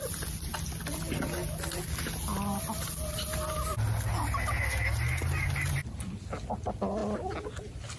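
Hens clucking in short, scattered calls while feeding. A low rumble underlies the calls and is loudest between about three and a half and five and a half seconds in.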